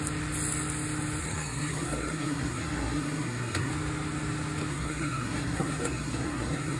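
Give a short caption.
Steady low mechanical hum of commercial kitchen equipment.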